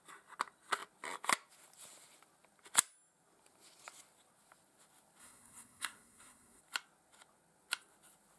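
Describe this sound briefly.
Hard plastic clicks, snaps and scrapes of a polymer pistol holster with an automatic safety lock as a CZ 75-style BB pistol is pushed in, latched and released.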